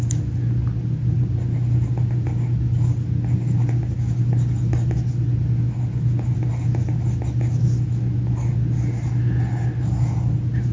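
Pencil lead scratching on paper while a label is written out by hand, with denser shading strokes near the end. A steady low hum runs underneath.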